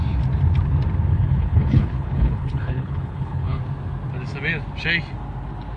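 Steady low rumble of a moving vehicle heard from inside its cabin, with a few faint spoken words about four and a half seconds in.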